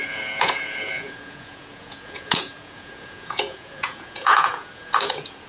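About seven sharp clicks and light knocks at irregular intervals, from hands handling plastic connectors and wiring in a car's engine bay; the loudest comes a little past halfway.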